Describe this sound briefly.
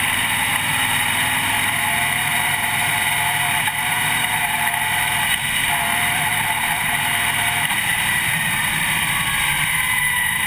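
Dirt late model race car's V8 engine heard from inside the cockpit, running hard at speed. Its pitch repeatedly rises and falls as the throttle is worked around the track.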